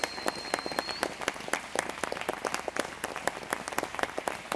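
Audience applauding, many hands clapping irregularly. A single high, steady whistle stops about a second in.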